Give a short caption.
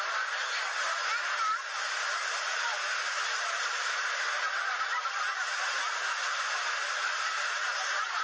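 Surf washing onto a beach with a crowd's voices mixed into it, one loud, unbroken rush of noise. The old recording is thin, with no low end.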